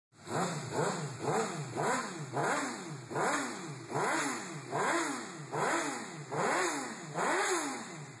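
A 2007 Suzuki GSX-R600's inline-four engine blipped over and over on a dyno, about eleven sharp revs rising and falling roughly once a second. It settles back toward idle near the end.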